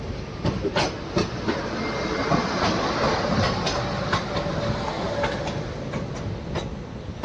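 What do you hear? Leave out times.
Sleeper-class coach of a departing express train running out of the station, heard from the open coach doorway.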